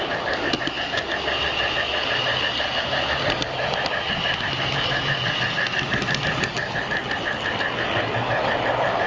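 A garden-scale model train running along its track, heard from on board: a steady mechanical running sound with a fast, even pulse and a higher steady tone, broken by a few sharp clicks.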